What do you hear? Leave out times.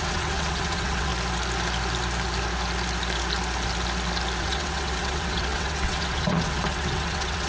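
Ground-pork burger patties sizzling in butter in a skillet: a steady frying hiss with fine crackles.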